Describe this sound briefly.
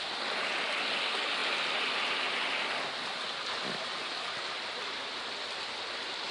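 Heavy rain and muddy runoff water rushing over the ground, a steady hiss with a couple of sharp clicks.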